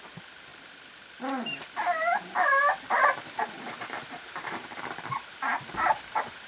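Three-week-old puppies whining and squealing as they tussle. The calls start about a second in: a few wavering whines, then a run of short yips and small growls.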